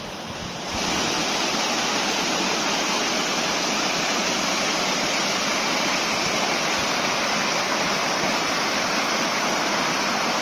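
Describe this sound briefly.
Small mountain waterfall cascading over rocks.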